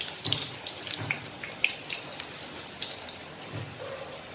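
Puri frying in hot oil in a nonstick pan: a steady sizzle full of sharp crackles and pops, with a few soft low thuds as a slotted spatula presses the dough.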